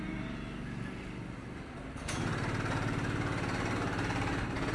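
Small gasoline go-kart engines running steadily at idle. A little over two seconds in there is a sharp click, and from then on the engine sound is louder and stays louder.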